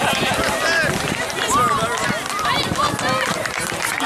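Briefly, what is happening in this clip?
Indistinct, overlapping voices of spectators and players calling out across an outdoor soccer field, with scattered small knocks and clicks.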